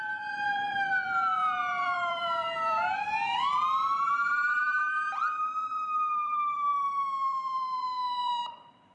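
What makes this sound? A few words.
siren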